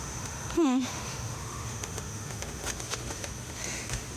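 Night insects chirring steadily at a high pitch over a low background rumble, with scattered light clicks. A short falling hum from a person's voice comes about half a second in.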